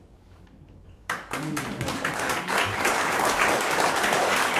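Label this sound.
audience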